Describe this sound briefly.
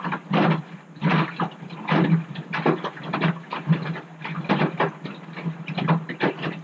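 Front-loading washing machine tumbling a wash: wet laundry and water slosh and slap inside the turning drum over a steady motor hum.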